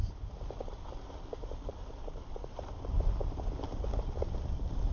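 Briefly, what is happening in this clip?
Mountain bike rolling over rough, dry, bumpy ground: a busy patter of small clicks and rattles from the tyres and the bike, over a steady low rumble of wind on the microphone.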